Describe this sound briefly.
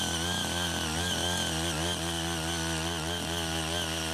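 CY80 power tiller's 5 HP engine running steadily under load, its pitch wavering slightly, while six rotary tilling blades churn weeds and soil.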